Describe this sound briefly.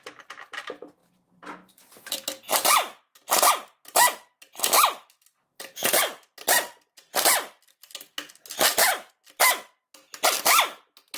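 Tools working on a ZF 16S151 truck gearbox during its strip-down.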